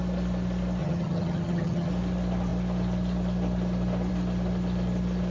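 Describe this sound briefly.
Aquarium filter running: a steady low hum with a faint watery haze, unchanging throughout.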